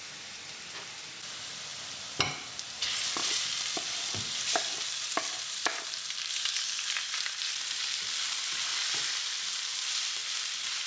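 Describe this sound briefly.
Food sizzling as it fries in a pan, with a utensil stirring and clicking against the pan now and then. The hiss jumps in level abruptly a few times.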